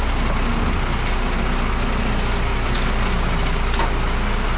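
A heavy engine running steadily at constant speed: a loud, even low drone.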